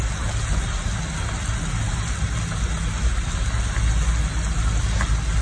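A pot of pork, carrot and onion soup at a rolling boil, bubbling with a steady hiss over a low hum.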